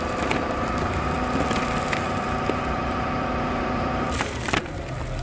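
Soil and gravel crackling and sliding out of the tipping bed of a plastic toy dump truck, with scattered clicks and a cluster of louder cracks about four and a half seconds in. Under it runs a steady hum at a few fixed pitches, which drops out around the time of those cracks.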